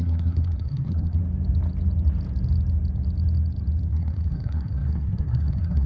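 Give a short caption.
Cabin noise inside an Embraer ERJ 145 regional jet with twin rear-mounted turbofans on landing.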